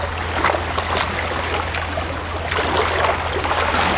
杉福漁港, Liuqiu Township - Tide and Wave
Small fishing port, Tide and Wave, Small beach
Zoom H2n MS+XY